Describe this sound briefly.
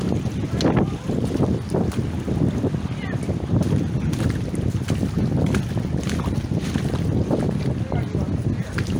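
Shallow rocky creek running over stones, a steady rush that grows louder.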